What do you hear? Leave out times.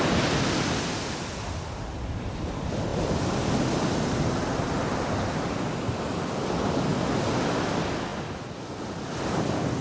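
Sea surf breaking and washing up a sandy beach.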